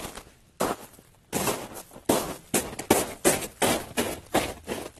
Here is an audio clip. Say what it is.
Soundscapes > Nature
Footsteps in a frozen snow various speed recorded with zoom H5